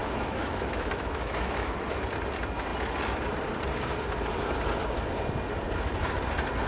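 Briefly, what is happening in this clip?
Canadian Pacific GE ES44AC diesel locomotives and a string of tank cars rolling past.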